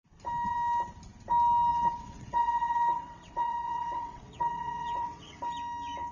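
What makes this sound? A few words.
crossing alarm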